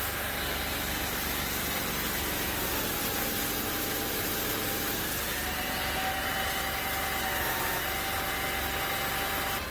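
Argo Conquest 8x8 amphibious ATV's engine running steadily while it drives across water, with water churning from its spinning wheels. The engine note rises slightly about halfway through.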